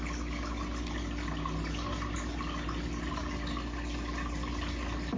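Steady running water in a turtle tank with a constant low hum, and a sudden thump near the end.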